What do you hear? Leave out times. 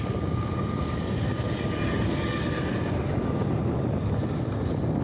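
Steady motorcycle engine and wind noise while riding along a highway.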